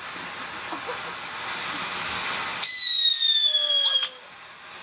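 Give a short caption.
Ground fountain firework hissing loudly and swelling.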